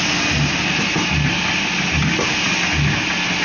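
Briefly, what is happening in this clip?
Stainless steel flanging and crimping machine running, spinning a stainless steel cylinder shell while its rollers form the rim.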